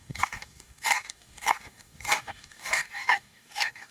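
Large kitchen knife chopping fresh coriander on a wooden chopping board: a steady run of sharp chops, a little under two a second, the blade knocking on the wood with each stroke.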